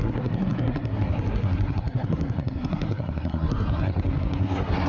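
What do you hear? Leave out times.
Military helicopters flying low overhead, their rotor blades beating in a fast, steady thudding pulse.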